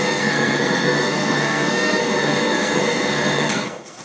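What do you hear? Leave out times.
Electric food processor motor running steadily while it kneads bread dough in the bowl.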